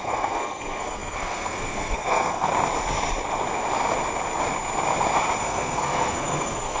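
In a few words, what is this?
skis on snow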